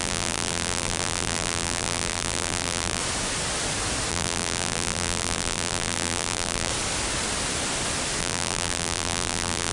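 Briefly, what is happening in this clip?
Steady, even hiss of static with no other sound standing out.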